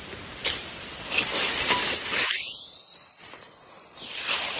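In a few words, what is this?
rustling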